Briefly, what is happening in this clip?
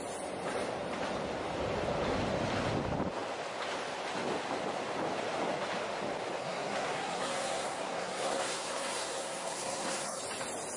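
A long train of autorack freight cars rolling past at speed, its steel wheels rumbling steadily on the rails.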